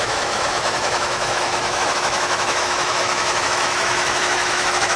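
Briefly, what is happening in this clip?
Mesmergraph magnetic sand drawing machine running: its gear-driven turntable turning under the table while steel balls roll through fine aluminum oxide powder. The result is a steady mechanical whir and hiss with a constant hum.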